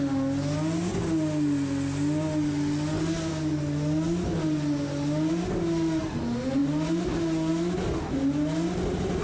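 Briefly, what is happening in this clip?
A car doing a burnout: the engine is held at high revs.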